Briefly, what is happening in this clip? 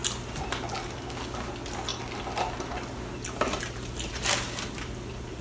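Eating at a table, with chicken wings picked apart by hand: scattered small clicks, taps and rustles from food, paper wrappers and cups, over a steady low hum.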